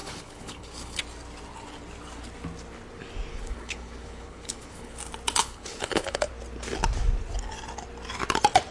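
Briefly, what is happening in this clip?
Chewing freezer frost close to a microphone.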